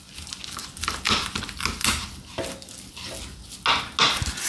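Knife cutting through a pork spare rib on a plastic cutting board to sever the rib tip, with a few sharp clicks and knocks of the blade against the board over faint scraping.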